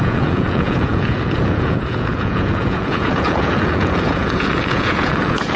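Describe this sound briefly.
Wind buffeting the microphone of a fast-moving electric bicycle, mixed with its tyres rolling on rough asphalt: a steady, loud rush heavy in the low end.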